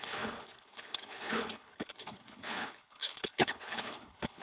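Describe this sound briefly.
Roof rake dragged through deep snow on a shingled roof in repeated scraping pulls, snow crunching and sliding off the eaves, with a few sharp clicks.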